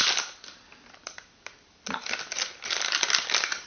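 Crinkling and rustling of a foil blind-bag wrapper being opened by hand, in two bursts with a couple of light clicks between them.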